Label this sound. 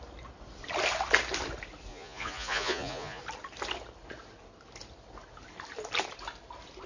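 wading water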